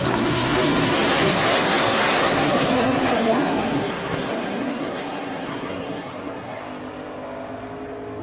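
Two Pro Mod drag cars, one a big-block Ford Thunderbird, launching side by side at full throttle. The engine pitch climbs and drops back at a gear shift about one and a half seconds in. The sound is loudest around one and a half to two and a half seconds in, then fades as the cars run away down the strip.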